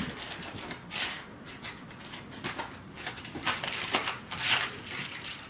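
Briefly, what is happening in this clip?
Crinkle ball toy crackling as kittens bat and chase it across the floor.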